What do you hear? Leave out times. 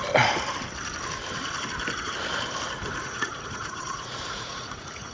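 Light water sloshing against a kayak hull.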